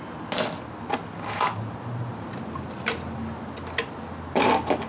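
Handling sounds of an RC truck's plastic body shell being unclipped and lifted off: scattered sharp clicks and taps as the small metal body clips are pulled and dropped on the table, then a quick cluster of knocks about four and a half seconds in as the shell is set down.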